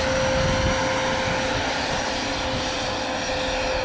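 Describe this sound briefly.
Model gas turbine of a Vario MD600N radio-controlled helicopter running steadily: a loud rush with a constant high whine and a steady lower hum.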